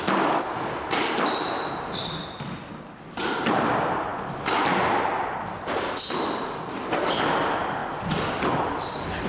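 Squash rally: a quick run of sharp ball strikes off rackets and the walls, echoing in the enclosed court, with shoes squeaking on the wooden floor between shots.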